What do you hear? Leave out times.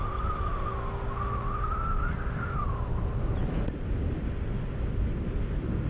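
Yamaha NMAX 155 scooter running at road speed, with wind rushing over the helmet microphone as a steady low rumble.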